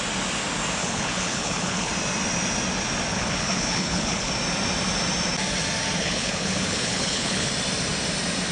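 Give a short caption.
Jet engines of T-50B aerobatic jets, loud and steady, with several high whines sliding slowly down in pitch.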